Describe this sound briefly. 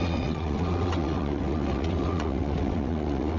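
Cessna light aircraft's piston engine and cabin noise, a steady hum heard from inside the cockpit.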